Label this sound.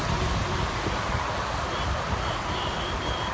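horn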